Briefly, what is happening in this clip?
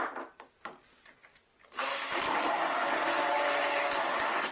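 Stick blender pulsed in a glass jug of raw soap batter.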